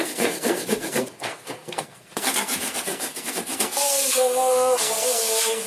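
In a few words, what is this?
vacuum cleaner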